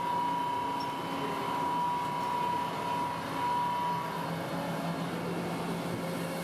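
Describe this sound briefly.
Junker BUAJ 31 CNC universal cylindrical grinder running under power: a steady machine hum and hiss.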